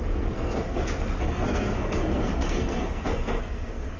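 Running sound inside Konan Railway 7000 series motor car DeHa 7155, an ex-Tokyu 7000 series electric multiple unit built by Tokyu Car in 1964, on the move: a steady low rumble from wheels and bogies with sharp clicks now and then as the wheels pass over rail joints.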